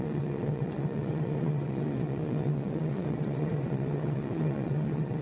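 Steady cabin rumble and hum of an Airbus A321 taxiing with its engines at idle, with a few faint ticks near the end.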